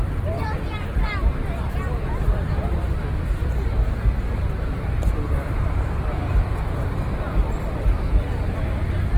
Taipei EXPO Park - First Full Moon Festival
First Full Moon Festival, Walking through the park, Many tourists, Aircraft flying through, Traffic Sound
Binaural recordings, Please turn up the volume a little
Zoom H4n+ Soundman OKM II
Zhongshan District, Taipei City, Taiwan, 16 February 2014